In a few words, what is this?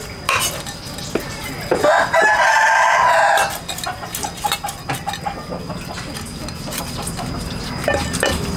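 rooster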